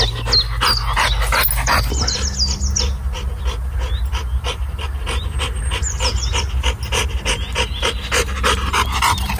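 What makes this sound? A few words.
dog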